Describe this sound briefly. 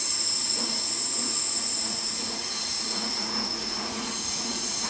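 Electric suburban train's wheels squealing, heard from inside the carriage.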